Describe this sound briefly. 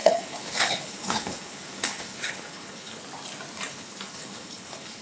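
A dog crunching and gnawing on a raw carrot.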